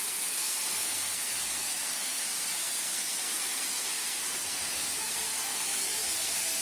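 Waterfall: many thin streams falling over mossy rock into a pool, making a steady rushing hiss.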